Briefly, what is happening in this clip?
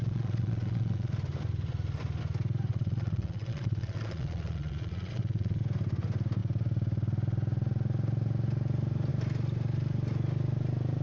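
Motorcycle engine running steadily under way, heard from on board. Its note dips and shifts a few times as the throttle changes.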